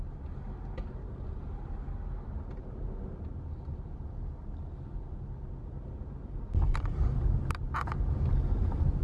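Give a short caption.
Low, steady rumble of a car's engine and tyres heard from inside the moving car.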